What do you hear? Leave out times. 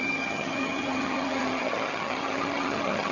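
Royal commercial upright vacuum running on carpet: a steady motor hum and whine.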